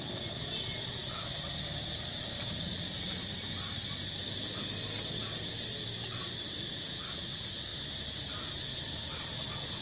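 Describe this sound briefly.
Outdoor ambience: a continuous high-pitched drone.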